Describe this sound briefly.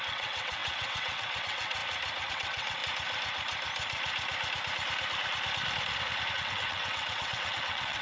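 Single-cylinder engine of a two-wheel walking tractor running with a steady, rapid, even beat.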